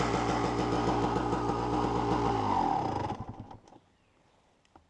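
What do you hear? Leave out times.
Yamaha YZ250 two-stroke single-cylinder dirt bike engine running at a steady pitch while riding.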